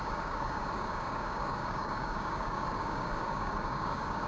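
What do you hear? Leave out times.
Steady road and engine noise of a car driving on a highway at about 70 km/h, heard from inside the cabin.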